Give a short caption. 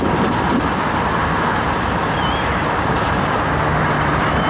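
Union Pacific diesel-electric freight locomotives running as the train moves off, a steady engine rumble with wheel and rail noise.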